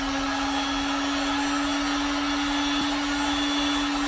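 Electric heat gun running steadily, its fan motor giving a steady hum over the rush of blown hot air while it shrinks heat-shrink tubing onto a crimped wire terminal.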